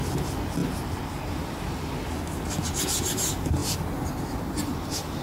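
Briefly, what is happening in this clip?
A kitchen knife sawing through the baked crust of a round filled bread on a wooden cutting board.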